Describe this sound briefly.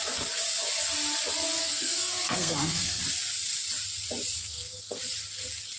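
Dal khichdi sizzling in a metal kadai as it is stirred with a wooden spatula, with a few scrapes of the spatula against the pan. The sizzle fades over the stretch.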